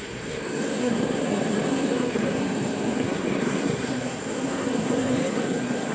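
Whiteboard being wiped clean with a duster: a steady rubbing.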